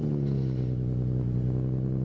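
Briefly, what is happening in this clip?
Nissan 370Z NISMO's 3.7-litre V6 being started through a newly installed ISR single-exit exhaust and Y-pipe.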